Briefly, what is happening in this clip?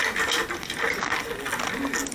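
Plastic ball-track cat toy clattering and rattling as a cat paws at it and the ball knocks around its ring, in two spells of quick clicks with a lull between.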